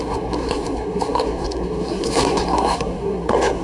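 Small clicks and taps of packaged items being handled, with a sharp snap about three and a half seconds in and a smaller one just before the end.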